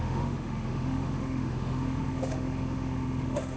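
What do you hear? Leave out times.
JCB 3DX backhoe loader's diesel engine running steadily while its backhoe bucket digs soil, with scattered clicks and knocks.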